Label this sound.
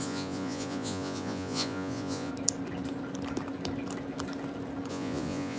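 ornament cap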